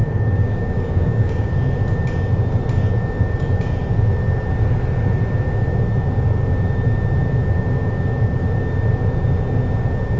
langenfeld, steel factory
another recording inside of the steel factory - here: the pour off of the melted steel
soundmap nrw/ sound in public spaces - in & outdoor nearfield recordings